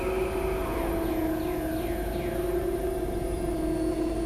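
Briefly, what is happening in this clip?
Dense experimental drone-and-noise mix.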